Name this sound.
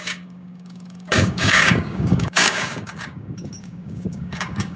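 metal tools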